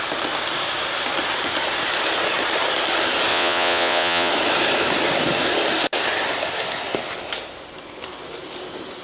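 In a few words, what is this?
model train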